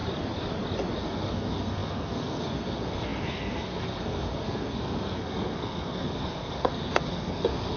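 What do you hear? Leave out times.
Insects chirping in a steady, evenly pulsing high trill over a soft hiss.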